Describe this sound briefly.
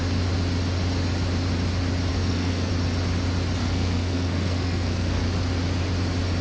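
Ship's engine-room machinery running: a loud, steady drone with a strong low hum and no breaks.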